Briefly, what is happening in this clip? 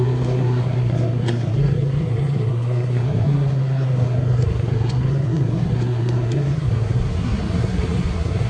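Side-by-side UTV engine running steadily on the trail.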